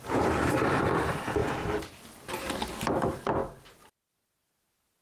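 Wooden cabinet door frames, oak with painted plywood panels, scraping and sliding on a wooden workbench as they are handled, then a few sharp wood-on-wood knocks. The sound cuts off suddenly about four seconds in.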